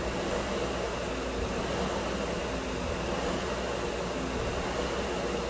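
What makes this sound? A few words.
ski erg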